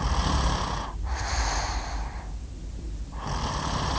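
Snoring: three slow, drawn-out snoring breaths over a low rumble, the sound of someone fast asleep.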